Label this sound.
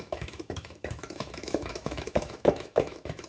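whisk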